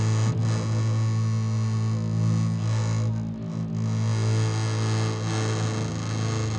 window resonating
heavy window resonance
10 September 2011, 15:12